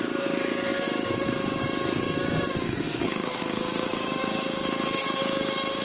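Electric motors and air propellers of an RC rescue pusher craft running steadily with a high whine, its pitch dipping briefly about three seconds in, as it pushes a floatplane across the water.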